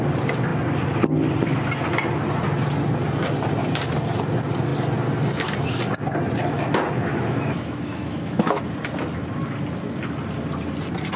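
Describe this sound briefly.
Busy noodle-shop kitchen at work: a steady rushing noise with frequent clatter and knocks of pots, utensils and dishes.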